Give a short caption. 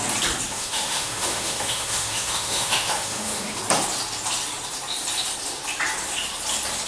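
A 1960s Segulift two-speed traction elevator at work: a steady rushing hiss with a low hum in stretches, dotted with small clicks and a few louder knocks.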